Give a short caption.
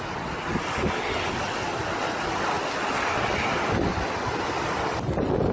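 Wind buffeting the microphone over waves breaking on a sandy shore, the wind gusting unevenly throughout.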